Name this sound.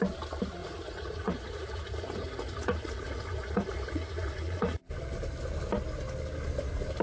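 knife cutting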